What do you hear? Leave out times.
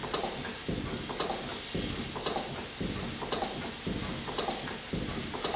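1923 R. Wolf steam engine running under steam.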